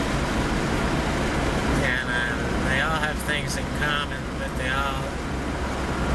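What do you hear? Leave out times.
Steady road and engine noise from inside a moving vehicle's cabin.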